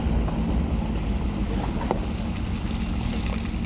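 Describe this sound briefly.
Ford F-250 Super Duty pickup driving through mud and standing water, its engine running under a steady rumble of wind on the microphone, with water sloshing around the tyres.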